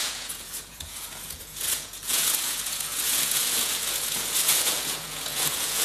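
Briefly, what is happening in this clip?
A plastic mailer bag and the wrapping inside it crinkling and rustling as a parcel is torn open and a pair of sneakers is unwrapped.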